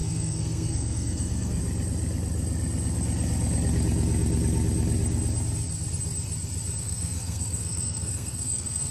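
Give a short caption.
Chevy Caprice Classic engine being started after storage.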